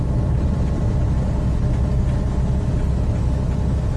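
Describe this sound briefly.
Steady low engine and road rumble of a moving vehicle, heard from inside its cab, with a faint steady hum above it.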